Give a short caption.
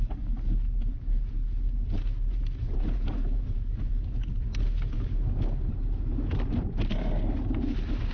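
Mountain bike riding a dirt singletrack, with steady wind rumble on the action camera's microphone and frequent rattles and clicks from the bike and tyres over the rough trail.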